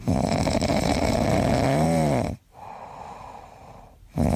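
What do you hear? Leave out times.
Orange tabby cat snoring in its sleep.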